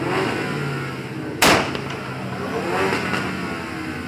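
A car engine revving up and down, with one loud sharp bang about one and a half seconds in.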